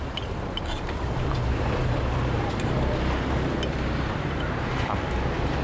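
Steady low rumble of a vehicle engine running nearby, growing louder about a second in, with a few light clinks of a spoon against a plate.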